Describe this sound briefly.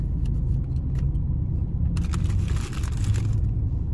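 Steady low rumble of a car idling, heard from inside the cabin, with a few short bursts of crackly rustling as the paper-lined food baskets and the chicken sandwich are handled.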